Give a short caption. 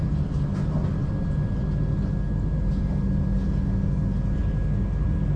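Tejas Express passenger coach rolling into a station, heard from inside: a steady low rumble and hum with scattered light clicks from the wheels.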